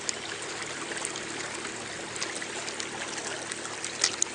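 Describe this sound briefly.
Small waves lapping against the side of a boat: a steady watery wash, with a few faint clicks and knocks.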